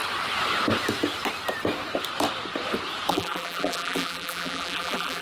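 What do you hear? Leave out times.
A spoon stirring thick dogwood sauce in an enamel bucket, clicking and tapping irregularly against the pail's sides, over a faint steady hiss.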